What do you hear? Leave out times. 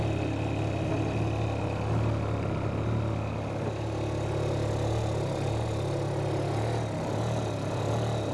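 50 cc Yamaha scooter engine running steadily on natural gas (methane) instead of petrol.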